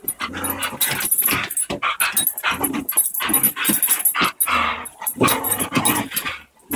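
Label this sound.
dog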